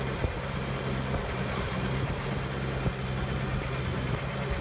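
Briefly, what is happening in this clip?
Tractor engine running steadily, driving a JBM mulcher (a PTO-powered disc harrow) as it shaves through grass sod.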